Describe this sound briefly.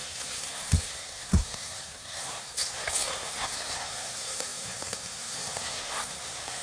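Saltpeter-and-sugar mixture burning in a foil packet on dry grass, hissing steadily with crackling and scattered sharp pops.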